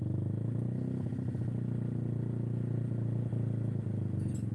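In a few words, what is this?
scooter engine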